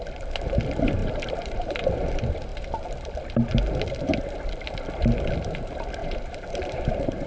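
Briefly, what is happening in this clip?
Water sloshing and trickling around a snorkeler's camera, with scattered clicks and a few sharper knocks throughout.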